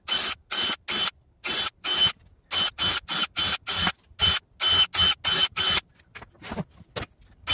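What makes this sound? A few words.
cordless drill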